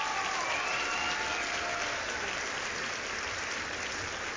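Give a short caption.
Crowd applause: a dense, even clatter of many hands clapping, slowly fading.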